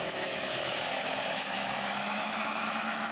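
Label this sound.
ultralight aircraft engine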